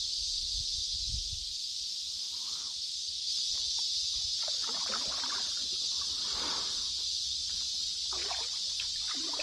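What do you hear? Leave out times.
Stand-up paddleboard paddle strokes in calm river water.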